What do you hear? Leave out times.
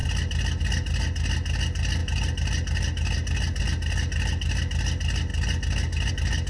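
1978 GMC K25's 383 stroker V8 idling steadily, its exhaust pulses even, through long-tube headers, an X-pipe and single-chamber mufflers, heard from beneath the truck. The engine is still cold after a start at about 30 degrees.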